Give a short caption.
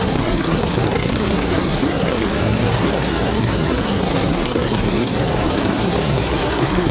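Rush of wind over the microphone and tyre roar from an engineless gravity car coasting downhill.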